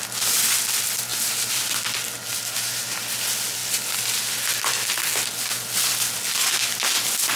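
Plastic bubble wrap crinkling and crackling as it is handled and pulled off a wrapped object. The crackles grow denser and louder about six and a half seconds in.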